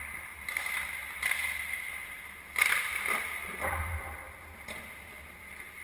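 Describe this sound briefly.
Ice hockey play in a rink: skates scraping the ice over a steady arena hum.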